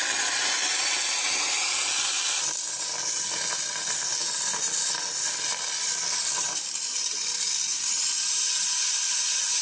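Sodium metal reacting in a bowl of water: a steady fizzing hiss as the burning piece skitters across the surface giving off hydrogen. The hiss shifts in level a couple of times and drops away sharply about a second before the end.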